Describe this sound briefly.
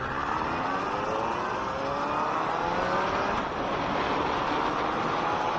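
Suzuki 1200 Bandit's inline-four engine pulling hard under acceleration.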